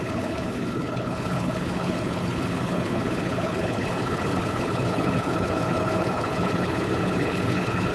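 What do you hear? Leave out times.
Garbage truck standing with its engine running, a steady hum carrying a high whine.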